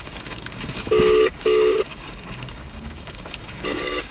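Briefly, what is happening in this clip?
Phone ringback tone playing from a smartphone's speaker while an outgoing call waits to be answered: one short tone.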